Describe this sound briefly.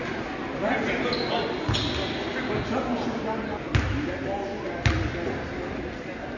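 Basketball bouncing on a hardwood gym floor amid players' and spectators' voices echoing in the hall.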